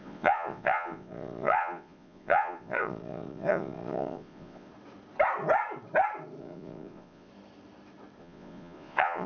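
A dog barking in four bursts of three or four barks each, with pauses of a second or more between bursts, over a steady low hum.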